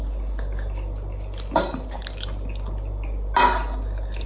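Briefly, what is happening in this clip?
Close-up eating sounds: chewing and wet mouth noises, with sharp clicks of a metal fork against a plate.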